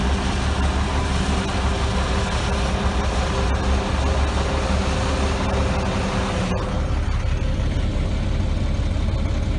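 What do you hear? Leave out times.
Diesel engines of a John Deere self-propelled forage harvester and a silage truck running steadily while chopping and loading corn silage.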